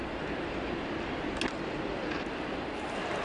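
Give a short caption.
Ballpark crowd ambience.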